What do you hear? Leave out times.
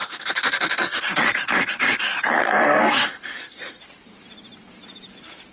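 A werewolf's growling and heavy panting: a loud snarl.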